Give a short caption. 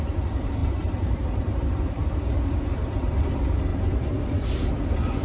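Steady low drone of the Volvo D13 diesel engine and road noise inside the cab of a 2013 Volvo VNL day cab truck driving on the road.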